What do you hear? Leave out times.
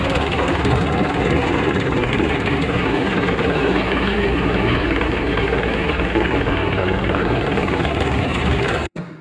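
A vehicle engine idling with a steady low hum, under continuous crowd chatter.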